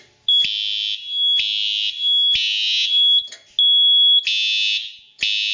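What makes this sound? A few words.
fire alarm horn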